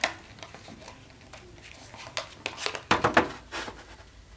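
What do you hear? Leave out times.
A sheet of paper rustling and crinkling as it is wrapped and folded by hand, in irregular short rustles.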